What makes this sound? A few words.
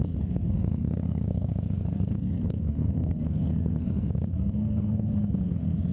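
motorcycle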